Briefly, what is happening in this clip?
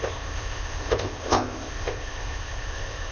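Side-loading garbage trucks' diesel engines running while the automated lifting arm raises and empties wheelie bins, with whining hydraulics and scattered clunks from the arm and bin.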